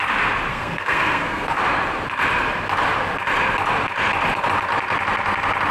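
Lion dance cymbals clashing in spaced single beats, then a fast, even run of light strikes over the last couple of seconds as the accompaniment builds.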